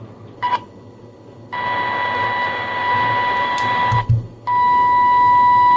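Steady 1 kHz test tone over hiss from a Baofeng handheld radio's speaker, as it receives the FUP1A test generator's 144 MHz carrier with its internal 1 kHz modulation: the generator's transmitter and modulation are working. After a short blip, the tone comes in about one and a half seconds in, cuts out for a moment around five seconds, and then returns steady.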